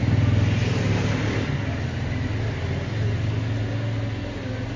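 Engine running steadily, a low pulsing rumble that is loudest in the first two seconds and eases off slightly after.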